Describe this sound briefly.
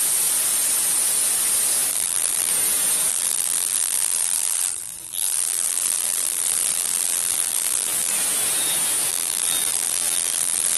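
Angle grinder with a small cut-off wheel cutting through the steel shell of an old propane tank: a loud, steady, high-pitched cutting noise.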